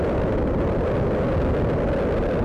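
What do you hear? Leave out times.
Kolb Mark III ultralight's engine running loud and steady at takeoff power through the takeoff roll, lift-off and climb-out, with airflow buffeting the camera's microphone.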